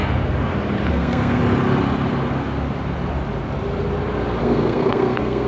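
Steady low engine rumble in the background, with two faint clicks about five seconds in.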